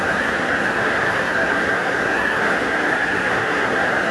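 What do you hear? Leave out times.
Steady rush of flowing river water, an even noise that holds level.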